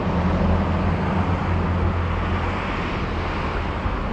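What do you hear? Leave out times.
Road traffic on a multi-lane street: cars going by one after another, each passing vehicle swelling and fading over a steady low rumble of engines and tyres.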